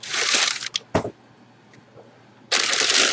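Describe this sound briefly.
Packaging bag crinkling as it is handled.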